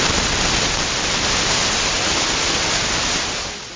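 A loud, steady rushing hiss with no tone or rhythm in it, which cuts off shortly before the end.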